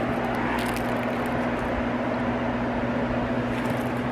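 Steady low machine hum with a constant tone, like a fan or air conditioner running in a small room. A few faint rustles of handling about a second in.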